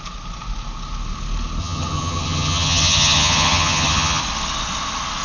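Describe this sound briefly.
A passing motor vehicle.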